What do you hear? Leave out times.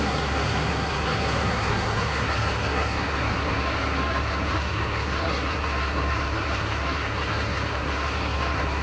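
A steady low drone of an engine running at idle, with a few faint knocks late on.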